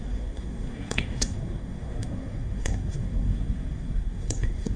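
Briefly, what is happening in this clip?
Small sharp plastic clicks at uneven intervals as a lip gloss wand applicator goes in and out of its tube and dabs gloss onto clear slime.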